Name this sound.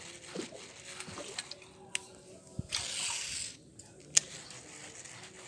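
fishing lure splash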